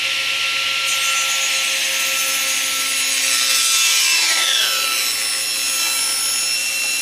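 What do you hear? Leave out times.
Table saw running steadily while ripping wood, in two cuts. The first is a thin strip fed with a push stick.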